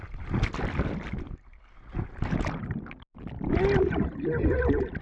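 Water splashing and sloshing around a GoPro held at the surface as a swimmer moves. After a sudden cut about three seconds in, there is a louder, muffled, wavering pitched sound.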